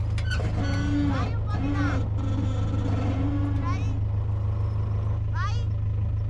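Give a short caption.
A motorhome's engine running low and steady as the vehicle crawls past at walking pace, with voices calling out over it.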